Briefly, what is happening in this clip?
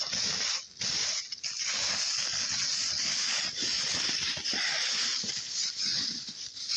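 Crunching snow and rustling of a plastic tarp being handled and pulled free, in irregular bursts with short pauses.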